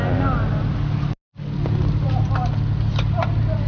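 A steady low mechanical hum runs under faint voices. It breaks off in a brief total silence a little over a second in, then goes on with a few light clicks.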